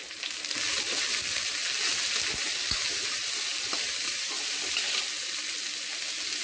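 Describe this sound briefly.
Chopped onions sizzling steadily in hot oil with a mustard-seed and lentil tempering, stirred in a stainless steel kadai with a steel spoon. A few sharp clicks come as the spoon knocks against the pan.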